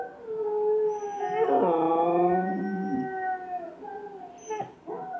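Huskies howling: long, wavering howls that glide up and down in pitch and mostly fall away at the end of each, loudest about one and a half seconds in. A short sharp click near the end.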